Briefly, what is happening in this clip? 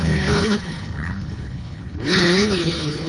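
Two-stroke Honda CR motocross bike ridden hard around a dirt track. The engine revs up and falls back again and again as the throttle is opened and shut, and it gets louder when the bike comes close.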